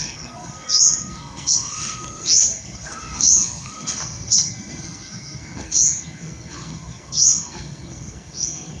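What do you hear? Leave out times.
A bird chirping repeatedly in the background.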